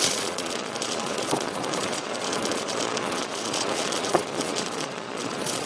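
A 2005 Honda Jazz 1.3 running at a steady engine speed, with no revving up or down. Two short, sharp knocks sound about one and a half seconds in and again just after four seconds.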